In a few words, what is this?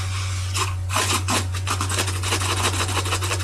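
paper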